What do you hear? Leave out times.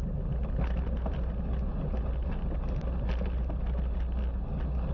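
Heavy, steady wind rumble on the microphone as a cyclocross bike is ridden at race pace, with a few sharp knocks and rattles from the bike going over rough ground.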